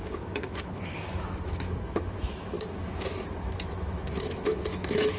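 Handling noise: scattered light clicks and taps, more of them in the second half, over a steady low hum.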